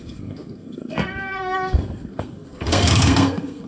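A domestic cat gives a single meow about a second in, lasting under a second and fairly even in pitch. About three seconds in, a short, louder burst of noise follows.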